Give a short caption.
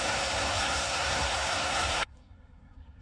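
Reciprocating saw (Sawzall) cutting the thin metal sleeve of an old rear lower shock bushing inside the suspension knuckle.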